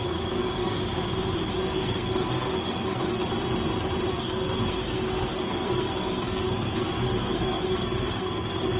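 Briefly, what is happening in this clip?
Beko WS832425S washing machine on its final spin.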